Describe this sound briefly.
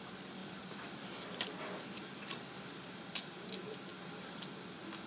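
Boiled crawfish shells cracking and snapping as they are peeled by hand.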